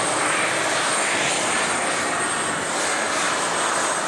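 Modified pulling tractor's engine at full throttle under load, dragging a weight-transfer sled. It runs loud and unbroken, with a thin steady high whine over it.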